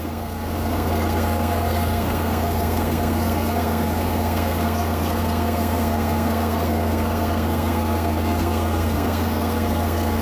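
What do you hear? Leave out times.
Farm tractor engine running steadily with a strong low hum, heard close to the hood and exhaust stack as the tractor drives across the field pulling the planter.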